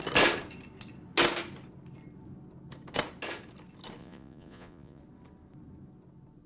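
Metal hand tools clinking and clattering against each other: a handful of sharp clinks, roughly one a second, that thin out and fade away over the last few seconds.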